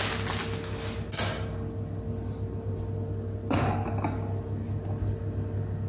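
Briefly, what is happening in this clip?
Objects and packaging being shifted about by hand.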